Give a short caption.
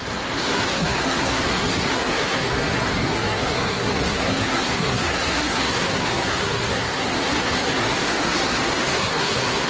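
Steady rush of a shallow stream running over stones.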